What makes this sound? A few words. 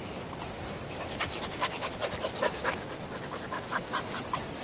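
puppy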